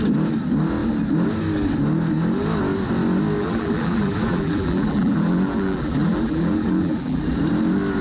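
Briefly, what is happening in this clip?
Trophy truck engine running hard, its pitch rising and falling continually as it revs up and down, over a steady rush of driving noise.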